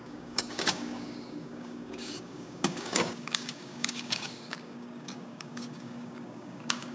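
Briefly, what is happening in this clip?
Scattered light clicks, taps and rustles of handling styrofoam side-dish trays and a plastic sauce packet, over a steady low hum.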